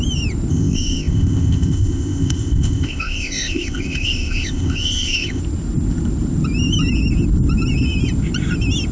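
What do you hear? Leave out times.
Downy peregrine falcon eyases cheeping rapidly with high, piercing begging calls as they are fed, in runs with brief pauses.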